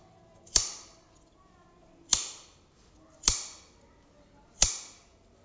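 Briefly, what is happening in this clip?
Large steel tailoring shears snipping notches into the seam allowance of trouser fabric.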